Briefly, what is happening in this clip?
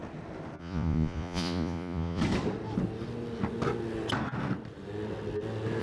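A BMX bike knocking and landing on concrete, several sharp knocks.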